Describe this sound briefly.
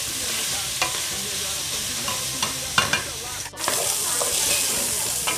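Chopped fish sausage, bacon and sausage meat frying in an aluminium pot: a steady sizzle as the moisture cooks off and the meat starts to fry, with irregular scrapes and clacks of a wooden spatula stirring against the pot.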